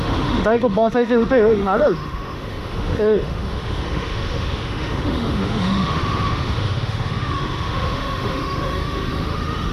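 Motorcycle engine running with road and wind noise as the bike rides along, a steady low rumble throughout. A voice speaks briefly a second or so in.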